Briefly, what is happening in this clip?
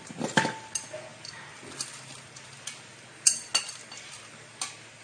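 Hand tools knocking and clinking against the metal housing of a washing machine spin-dryer motor while its brake shaft assembly is pried loose: scattered clicks and scrapes.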